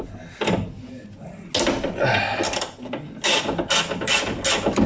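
Hand socket ratchet clicking in short runs as it undoes the bolts holding a car door's window regulator, with a couple of sharp metal clicks near the start.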